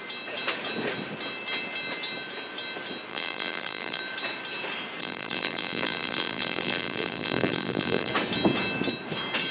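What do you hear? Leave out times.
A long freight train's cars (boxcars, hoppers and gondolas) rolling past at steady speed: a continuous rumble with wheel clatter on the rail, and high thin tones that come and go.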